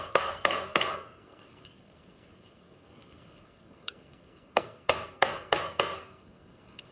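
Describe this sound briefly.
Small hammer peening the rivet pins of a Victorinox 111 mm pocket knife on an anvil block.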